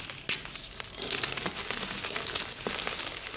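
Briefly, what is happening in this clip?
Block of dyed, reformed gym chalk being crushed and crumbled, giving irregular crunching with sharp snaps now and then.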